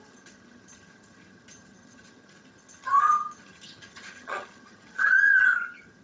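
Timneh African grey parrot whistling: a short loud rising call about three seconds in, a brief softer chirp, then a longer arched whistle that rises and falls near the end.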